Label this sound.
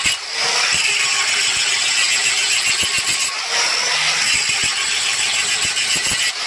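angle grinder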